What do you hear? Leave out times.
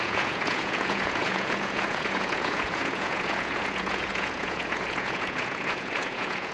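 Crowd applauding: a long round of hand clapping that slowly tapers off.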